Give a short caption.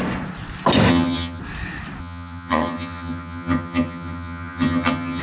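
Metal knocks and clicks of the IH 444 tractor's rebuilt carburetor being handled and fitted onto the engine by hand.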